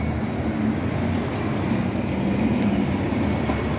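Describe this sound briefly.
City street traffic at a bus stop.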